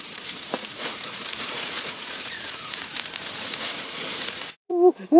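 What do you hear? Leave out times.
Open wood fire crackling and hissing under a whole chicken roasting on a bicycle-wheel rim.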